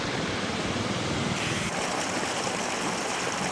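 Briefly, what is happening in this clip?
Steady rushing noise of rain and floodwater on waterlogged roads, with vehicles driving through the water.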